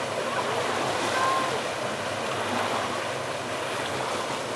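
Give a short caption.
Churning and washing water from a paddle steamer's wake and paddle wheels, a steady rush that slowly fades as the boat moves away.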